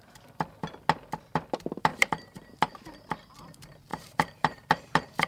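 Kitchen knife knocking on a thick round wooden chopping board as shallots are sliced: quick, sharp knocks, about three or four a second, with a brief break near the end.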